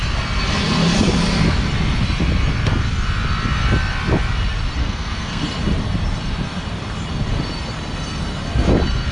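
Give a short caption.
A center console boat's engines running steadily at low speed as the boat idles forward, a continuous low drone with an uneven, rumbling edge.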